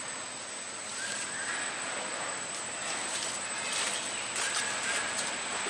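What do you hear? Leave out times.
Outdoor ambience: a steady high insect drone under a low hiss, with a few short bird chirps.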